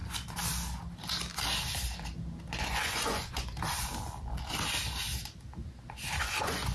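Pages of a glossy photobook being turned and handled: several soft paper swishes and rustles.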